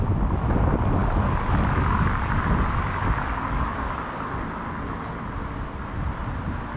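Wind rumbling on the microphone of a camera carried along a street, over a steady hiss of passing traffic. The wind rumble eases off in the second half.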